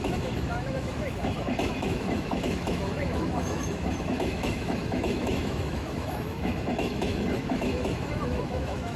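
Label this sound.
train wheels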